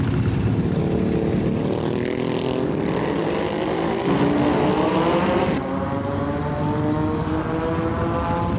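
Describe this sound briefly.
Motorcycle engines revving hard as the bikes accelerate along the track, their pitch climbing again and again as the riders go up through the gears.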